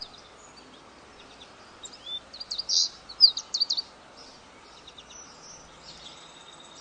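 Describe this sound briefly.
Birds chirping and calling over a faint steady outdoor background.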